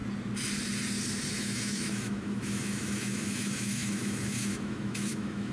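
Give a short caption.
Gravity-feed airbrush spraying paint in repeated bursts of hiss, broken by short gaps.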